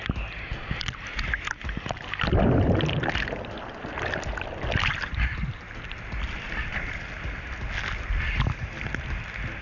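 Choppy sea water sloshing and splashing around an action camera riding at the surface, the camera dipping in and out of the water. There is a loud surge of water about two and a half seconds in.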